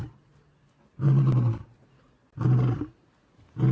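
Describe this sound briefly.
A lion roaring.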